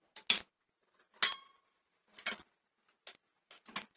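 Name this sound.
typewriter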